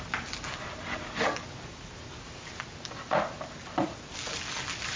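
Handling noise of a cardboard perfume box being slid from its sleeve and turned in the hands: scattered light knocks and rustles of cardboard and plastic wrapping, with a sharper knock about three seconds in and a brief crinkling rustle near the end.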